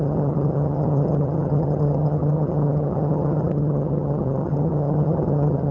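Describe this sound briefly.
Electric skateboard wheels rolling steadily over asphalt, a loud, close rumble.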